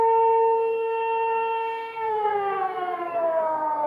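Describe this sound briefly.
A motor-driven fire siren sounding a fire alarm.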